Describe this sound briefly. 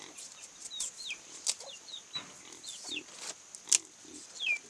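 Soybean stems and taro leaves being sorted by hand, rustling with sharp snaps and clicks.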